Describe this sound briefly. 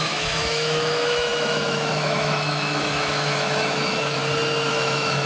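Warrior 3-by-21-inch, 7-amp variable-speed belt sander running and sanding deck boards.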